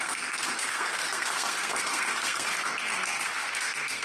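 Applause: a group of people clapping their hands, dense and steady.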